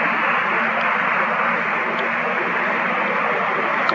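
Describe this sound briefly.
Steady, even hiss of background noise, with a faint low hum under it for most of the time and no animal calls standing out.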